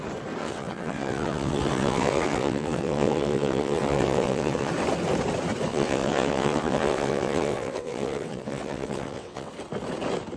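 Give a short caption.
Sled sliding down a snowy hill: a loud, steady rush of the sled scraping over snow.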